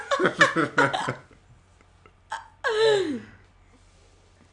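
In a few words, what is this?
laughter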